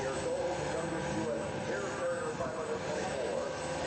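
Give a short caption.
A 2010 Shelby GT500's supercharged V8 revving as the car drifts, its tires squealing.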